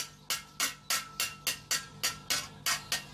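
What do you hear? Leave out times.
Motor-driven grinding wheel grinding the steel edge of a hand-plough blade: a loud, steady grinding hiss over the motor's low hum.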